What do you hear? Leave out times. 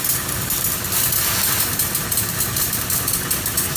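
A motor running steadily with a low rumble, under the hiss of a strong water jet spraying onto a car.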